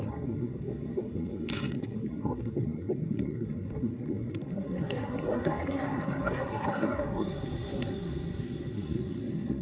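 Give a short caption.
Underwater recording of a scuba diver breathing through a regulator: a steady low rumble of water.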